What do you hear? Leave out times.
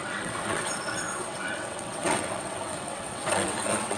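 Automated side-loader garbage truck running at the curb while its hydraulic arm grips a wheeled trash cart, lifts it and tips it. Engine and hydraulics run steadily under repeated metallic clanks and knocks from the arm and cart.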